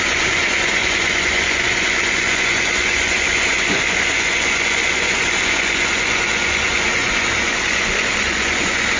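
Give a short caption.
Band sawmill running steadily, its blade sawing through a large mahogany block: a constant mechanical drone with a steady high whine.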